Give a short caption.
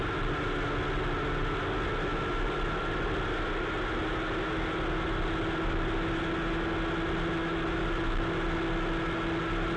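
Kid kart's small two-stroke engine heard onboard, running at a steady high pitch under racing throttle.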